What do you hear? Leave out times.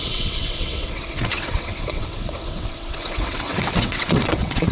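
Water trickling and lapping.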